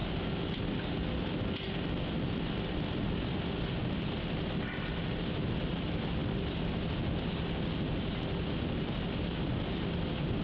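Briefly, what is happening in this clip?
Steady mechanical running noise of powered pallet roller conveyors and a pallet turntable in a factory hall, with a constant low hum and a few faint clicks.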